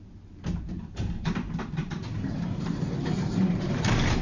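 1967 Flohr-Otis elevator's sliding doors clattering: a run of clicks and clanks that starts about a second in and builds to a loud bang near the end.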